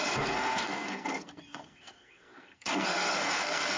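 Electric starter cranking a cold Tecumseh OHV 17.5 HP single-cylinder engine in two bursts, the second starting about three seconds in, without the engine catching. The starter sounds rough, and the owner suspects it is failing.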